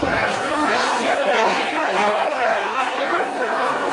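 Several men talking over one another: indistinct group chatter.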